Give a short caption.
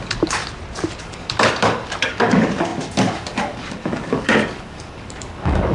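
Thunder in a rainstorm.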